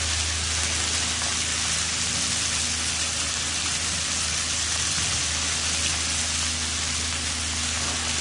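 Ground-beef burger patties sizzling steadily on a flat top griddle, with a low steady hum underneath.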